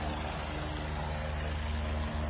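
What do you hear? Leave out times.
Rescue helicopter's rotor and engine running steadily as it flies low overhead on its landing approach: a constant low hum with a broad rushing noise above it.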